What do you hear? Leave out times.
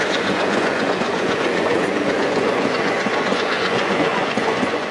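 Passenger coaches rolling past with wheels clattering over the rail joints, under the steady heavy running of an ALCO WDG-3A diesel locomotive hauling the train away from a stand.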